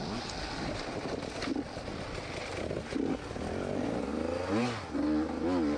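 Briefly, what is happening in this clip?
Two-stroke enduro dirt bike engine revving up and down over and over while being ridden off-road, its pitch rising and falling with the throttle.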